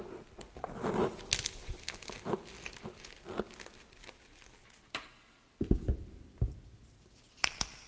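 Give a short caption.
Blocks of gym chalk crushed and crumbled by hand into wet chalk slurry.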